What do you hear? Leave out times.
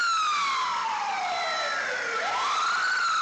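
An emergency vehicle's siren sounding very loud and close. It holds a high steady tone with a couple of dips in pitch.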